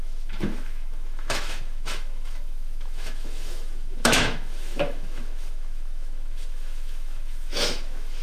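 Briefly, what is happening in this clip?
A front door being opened and shut as someone steps in: a few scattered knocks and thuds.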